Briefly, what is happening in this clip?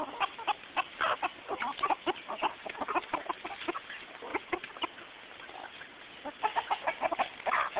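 A flock of chickens clucking as they feed on the ground, in quick runs of short notes.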